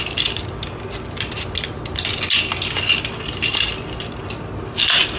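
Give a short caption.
Plastic measuring spoons on a ring clacking and a spice jar being handled as dried oregano is measured out: a few scattered light clicks and rattles.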